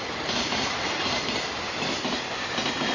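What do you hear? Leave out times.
Long freight train of container flatcars passing at speed over jointed rail, the wheelsets striking the rail joints in a fast, steady clickety-clack rhythm.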